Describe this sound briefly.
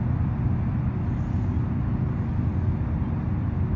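Steady low traffic rumble with a faint, even hum in it.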